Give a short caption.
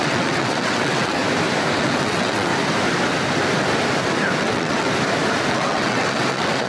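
Waterfall and stream water cascading over rocks: a steady, unbroken rush of water.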